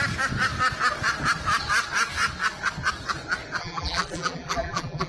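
A person laughing hard and without a break, in rapid, even bursts of about five a second, cutting off suddenly at the end.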